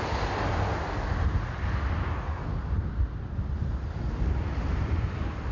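Wind buffeting the camcorder's microphone, a gusty low rumble over a steady rushing noise.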